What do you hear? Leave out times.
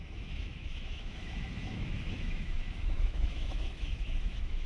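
Wind buffeting a GoPro's microphone at riding speed, a heavy low rumble, over the steady hiss of a snowboard sliding and carving on groomed, packed snow.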